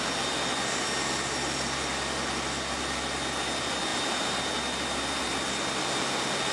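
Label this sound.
aircraft engine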